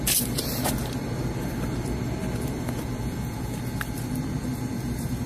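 Steady low mechanical hum, like a running engine or machinery, with a couple of sharp clicks about half a second in.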